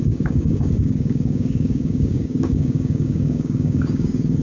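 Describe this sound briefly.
A small fishing boat's engine running steadily at low speed with an even, low hum.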